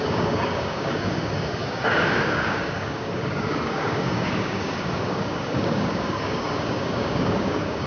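Worthington-Simpson triple-expansion steam pumping engine running in steam: a steady mechanical running noise of its moving parts, with one sharper, louder burst about one and a half seconds in.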